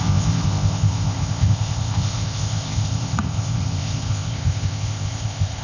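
A classic Pontiac sedan's engine idling steadily, a low and slightly uneven sound.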